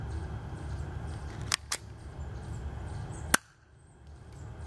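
Spring-powered plastic Colt 25 airsoft pistol being cocked and fired: two quick clicks a fraction of a second apart as the slide is racked, then a louder sharp snap of the shot about a second and a half later.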